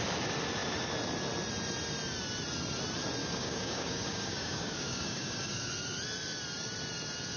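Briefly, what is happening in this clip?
FPV quadcopter's motors and propellers whining, the pitch wavering up and down as the throttle changes, over a steady rushing noise.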